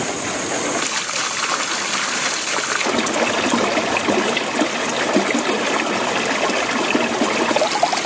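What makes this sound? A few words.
water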